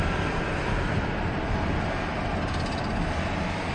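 Cab noise of a 2000 Dodge Ram 1500 driving at road speed: steady engine and tyre rumble with no differential whine, the hum cured by a newly replaced differential.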